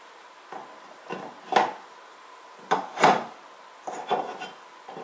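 Plastic pegboard containers being hooked onto and shifted on a fibreboard pegboard: a series of short sharp knocks and clicks, about ten spread irregularly over six seconds.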